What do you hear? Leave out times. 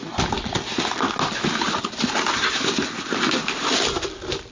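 A cardboard shipping box being cut open: a pocket knife slitting the packing tape, the flaps pulled back, and rustling and crinkling of the packing, with a few sharp clicks.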